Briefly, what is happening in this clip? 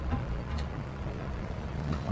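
Vehicle engines running at low revs, a steady low rumble.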